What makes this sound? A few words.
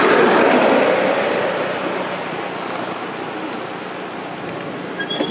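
vehicle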